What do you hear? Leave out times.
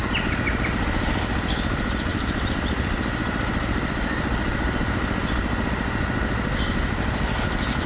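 A small belt-driven feed-grinding machine running with a steady mechanical hum and a thin high whine.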